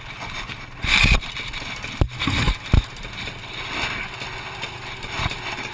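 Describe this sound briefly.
Dirt-bike engines running faintly in the distance under a steady noisy haze, with several sharp knocks.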